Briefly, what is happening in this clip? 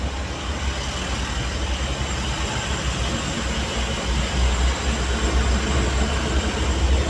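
Truck engine running slowly and idling, a steady low rumble heard from inside the cab.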